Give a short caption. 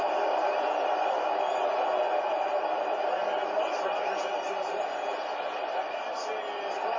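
Audio of a televised football game from the TV set: a steady stadium crowd din with the broadcast announcers' voices over it.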